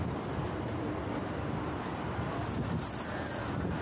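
City street traffic noise: a steady rumble of passing vehicles, a little louder about three seconds in.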